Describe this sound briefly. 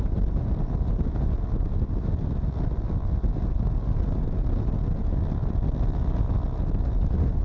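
Steady wind rumble on the microphone of a camera on a moving vehicle, with engine and road noise underneath.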